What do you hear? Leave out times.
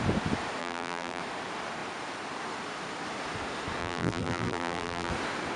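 Sea surf breaking and washing onto the shore in a steady rush, with wind gusting on the microphone.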